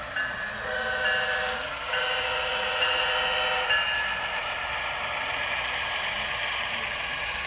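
Sound-equipped HO scale model of a GE ES44AC diesel locomotive blowing its multi-note horn: a couple of short toots, then two long blasts that end about three and a half seconds in. The steady running sound of the model train passing follows.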